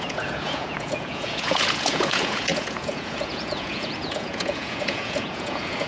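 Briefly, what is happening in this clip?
A few sharp clicks and knocks, as from fishing gear being handled in a small boat, over a steady outdoor background.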